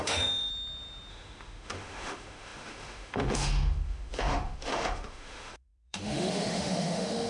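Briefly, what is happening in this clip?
Knocks and clunks of handling at a sapi Widder 70 sandblasting cabinet.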